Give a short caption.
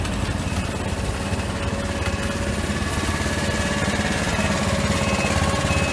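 Dragon asphalt mixer running steadily while it heats a drum of asphalt millings: its small engine turns the rotating drum and the burner fires. The result is a continuous drone with a faint constant whine.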